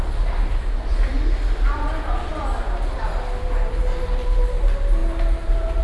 Sec., Roosevelt Rd., Da’an Dist. - Walking in the underpass
Walking in the underpass, Traffic Sound
Zoom H4n+ Soundman OKM II
Zhongzheng District, Taipei City, Taiwan, 28 June